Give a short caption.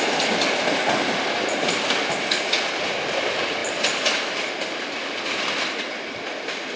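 Passenger train hauled by an EP07 electric locomotive rolling past at close range, its wheels clattering over the rail joints.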